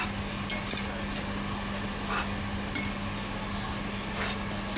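Knife blade scraping soft halušky dough across a wooden board and cutting it off into a pot of boiling water: scattered light scrapes and taps about once a second over a steady hiss and hum.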